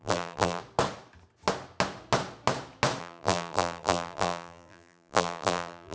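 Wooden loaf soap molds knocked repeatedly against a stainless steel table, about three sharp knocks a second with a brief pause near four and a half seconds in, settling the freshly poured soap batter.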